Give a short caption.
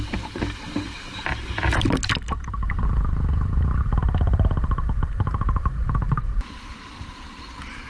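Stream water heard from a camera held underwater: a loud, muffled low rushing of the current with knocks and scrapes of the camera.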